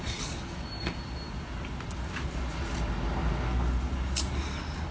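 Mostly quiet room with a few soft taps and clicks of tarot cards being handled and set down on a wooden table. The clearest tap comes a little past three and a half seconds in.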